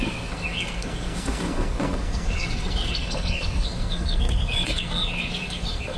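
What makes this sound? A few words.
power tool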